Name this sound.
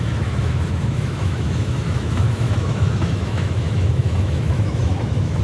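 freight train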